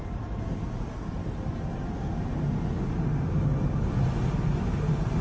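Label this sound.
ship engine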